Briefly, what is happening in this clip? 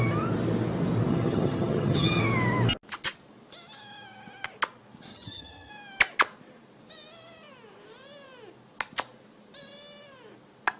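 Kittens meowing.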